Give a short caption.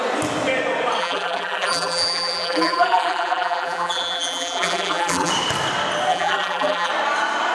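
Volleyball rally in a large, echoing gym: the ball is struck by hands several times, irregularly, over steady chatter of young people's voices.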